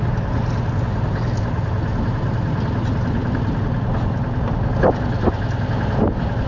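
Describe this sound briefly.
Citroën car engine running with a steady low hum while the car drives slowly along a street.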